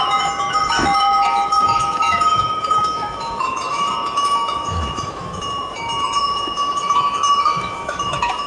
Patmos, Liginou, Griechenland - Weide Ziegen 01
Ein Künstlerfreund von mir hat bis 2010 hier ein Freiluftatelier.
Ziegen, Glocken, Furzen.